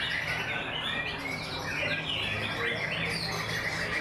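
Several caged white-rumped shamas singing at once: a dense, continuous run of overlapping quick whistles, sweeps and chirps.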